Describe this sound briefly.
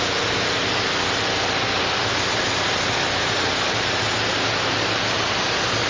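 Pressure washer spraying a jet of water onto a pickup truck's engine bay: a steady hiss of spray, with an engine's steady low hum underneath.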